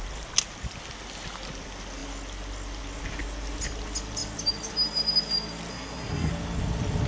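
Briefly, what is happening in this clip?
Spinning reel being wound in, a steady whirring hum from its gears and spool.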